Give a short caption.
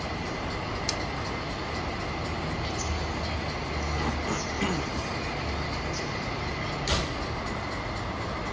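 Kanagawa Rinkai Railway DD55 diesel locomotive running with a steady low rumble.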